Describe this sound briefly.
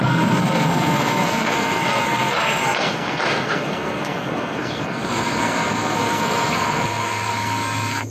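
Electric drive motors of a 1/35-scale RC Sherman tank model whining as it drives. The whine stops briefly several times and rises in pitch each time the tank starts off again.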